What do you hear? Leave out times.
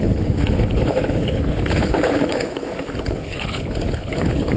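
Wind rushing over an action camera's microphone, mixed with the rattle and tyre noise of a mountain bike riding fast down a rough dirt trail. It is loud and steady, broken by frequent jolts.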